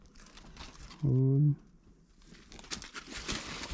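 Dry leaves and undergrowth rustling and crackling from about three seconds in, as a newborn calf is caught in the brush. Earlier comes a single short, steady-pitched call lasting about half a second.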